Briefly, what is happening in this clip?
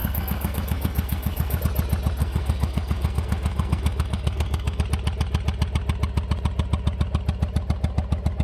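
1996 Yamaha Virago 750's air-cooled V-twin engine running shortly after a cold start.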